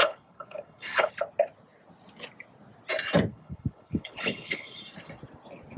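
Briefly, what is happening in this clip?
Irregular metal clinks and knocks from hardware and tools being worked on a roof rack as a mounted wheel is taken off.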